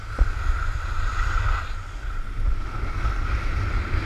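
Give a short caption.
Wind rumbling and buffeting on the microphone of a camera carried by a downhill skier, with the steady hiss and scrape of skis sliding over packed snow. The rumble swells and dips through the run.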